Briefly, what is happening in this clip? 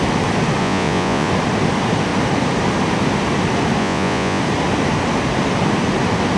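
Rushing whitewater of river rapids and a waterfall.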